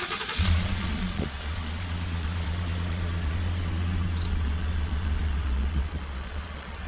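The 5.0-litre V8 of a 2015 Ford F-150 starting by remote start and catching under half a second in. It settles into a steady, deep exhaust rumble at a raised start-up idle, which eases down a little about five and a half seconds in.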